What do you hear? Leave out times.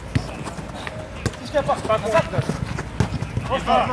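Players calling out to each other on a small-sided football pitch, with sharp thuds of the ball being kicked now and then.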